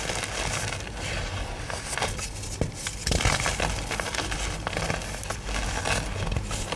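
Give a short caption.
Dry chalky pigment powder and small lumps being crushed and crumbled: continuous crackling and crunching, with occasional sharp snaps and a few brief pauses.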